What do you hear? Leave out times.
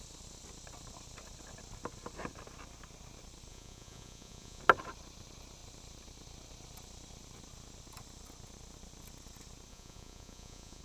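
Steady, high-pitched insect chorus.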